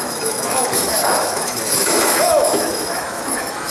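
Team of draft horses stepping on a dirt track, their hooves knocking and harness chains jingling, with crowd voices behind.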